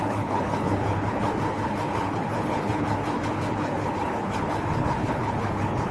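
Steady mechanical hum over a constant background noise, unchanging throughout, with a faint steady tone in it.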